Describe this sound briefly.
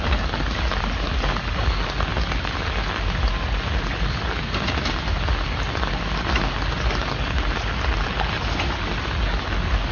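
Steady rain falling, with scattered sharp drip and drop hits.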